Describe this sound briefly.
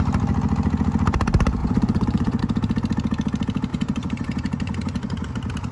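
Single-cylinder diesel engine of a công nông two-axle farm truck running under way with an even, rapid chugging beat, puffing black smoke as it pulls.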